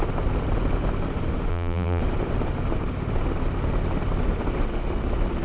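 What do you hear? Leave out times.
Harley-Davidson Road King's V-twin engine running under way.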